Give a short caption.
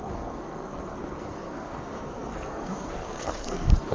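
River current rushing around an inflatable kayak, with paddle strokes splashing in the water and scattered low thumps.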